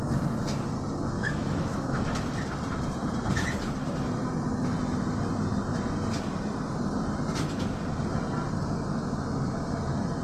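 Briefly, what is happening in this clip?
Cabin noise of a Trolza-5275.05 Optima trolleybus under way: the steady rumble of the electric drive and tyres. A few short clicks and knocks come from the body.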